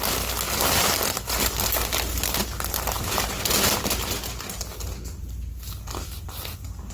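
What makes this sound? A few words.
paper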